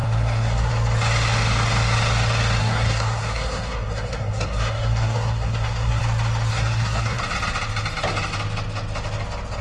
Some tractor demolishing old building